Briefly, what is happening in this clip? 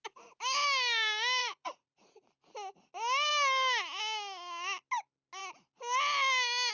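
Baby crying.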